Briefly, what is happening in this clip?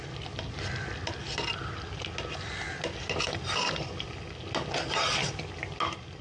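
Metal ladle stirring thick lentil-and-jaggery payasam in a pressure cooker pot, scraping and knocking irregularly against the pot's sides and bottom. The slow stirring works the cooked lentils into the jaggery syrup so the mixture thickens.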